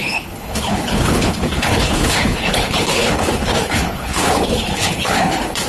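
Caged European goldfinches: a short chirp about a quarter of a second in, then scattered flutters and small clicks of the birds moving about the wire cages.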